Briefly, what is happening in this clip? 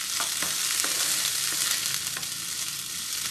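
Chopped carrots, French beans and onion sizzling in oil in a frying pan while a wooden spatula stirs them and scrapes the pan.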